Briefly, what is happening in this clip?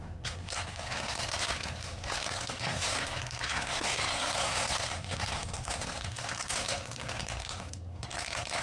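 Baking paper crinkling and rustling in irregular bursts as it is handled, laid over a baked sponge sheet and peeled off the sponge's underside.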